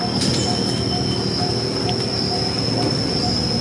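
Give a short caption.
Insects droning outdoors: one steady, high-pitched buzz that does not let up.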